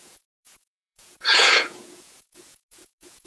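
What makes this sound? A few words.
breathing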